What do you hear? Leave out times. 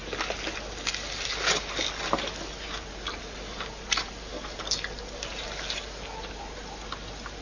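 A man eating roast meat noisily: chewing and biting, with scattered short smacks and clicks.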